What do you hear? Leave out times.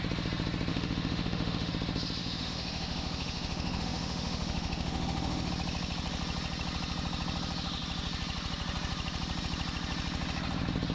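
Homemade belt-driven table circular saw ripping jackfruit wood into boards: a steady mechanical drone with a loud hiss of the cut that rises while a board is being fed through and eases between cuts.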